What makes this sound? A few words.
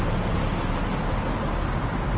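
road traffic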